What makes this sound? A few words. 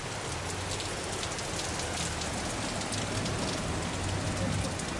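rain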